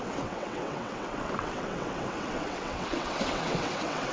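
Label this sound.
ocean surf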